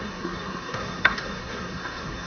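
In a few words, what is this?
metal parts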